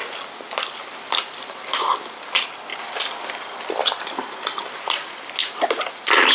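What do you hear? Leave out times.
A person eating close to the microphone, chewing and biting chicken and peeled boiled egg: a steady run of short mouth clicks and smacks.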